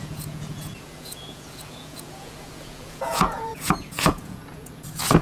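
Large kitchen knife chopping peeled potatoes on a wooden chopping board: five sharp strikes in the last two and a half seconds, after a faint low hum that fades about half a second in.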